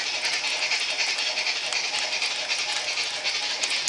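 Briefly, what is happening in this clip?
Model freight cars rolling steadily along the track, their metal wheels giving a continuous run of rapid clicks and rail noise.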